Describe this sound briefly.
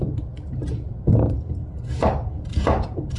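Chef's knife chopping squash (kalabasa) into chunks on a white cutting board.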